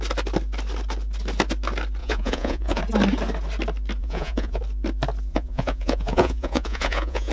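Small plastic bottles and cardboard boxes of cosmetics being handled and lifted out of a drawer: a steady run of light clicks, taps and knocks.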